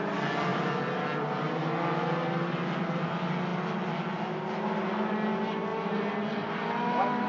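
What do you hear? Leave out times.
A pack of compact stock cars racing together, several engines running at once at different pitches and rising and falling as the drivers get on and off the throttle through the turns.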